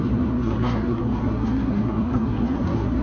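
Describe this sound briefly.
A steady mechanical hum with a constant low tone, unchanging throughout, with a few faint clicks scattered through it.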